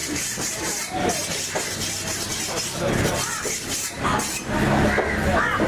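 Steady hissing background noise with faint voices, broken by a few sharp knocks of a cleaver chopping needlefish on a wooden board; the background fills out lower about two-thirds of the way in.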